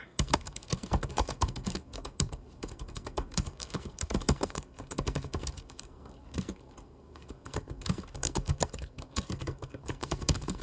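Typing on a computer keyboard: a steady run of key clicks as a terminal command is entered.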